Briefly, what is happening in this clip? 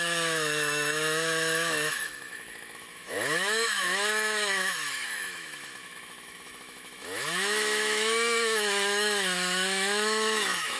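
Two-stroke chainsaw repeatedly revved to full throttle and cutting down through an upright log round, its pitch sagging and wavering as the chain bites into the wood. Between cuts it drops back to idle, about six cuts in all.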